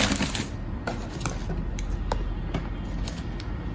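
Packing wrap crinkling as it is pulled out of a cardboard shoebox, loudest in the first second. Then scattered light clicks and rustles as a football boot is lifted out and handled.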